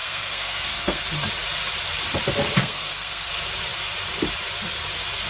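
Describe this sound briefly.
Beef sizzling steadily as it fries in hot oil, with a few sharp clicks as it is stirred.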